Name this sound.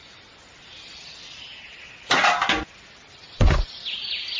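toy tractor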